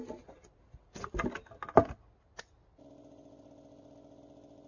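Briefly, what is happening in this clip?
Rough wooden planks of a sawhorse knocking together several times, sharp and loud.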